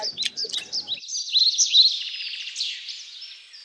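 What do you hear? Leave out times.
Birdsong: many short, high chirps in two spells.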